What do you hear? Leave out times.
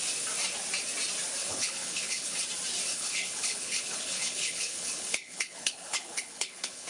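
Mee goreng noodles sizzling in a hot wok as they are stirred and tossed with a metal ladle.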